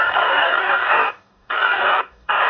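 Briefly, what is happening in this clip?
Alinco CB radio speaker giving a loud, even radio hiss that cuts in and out abruptly.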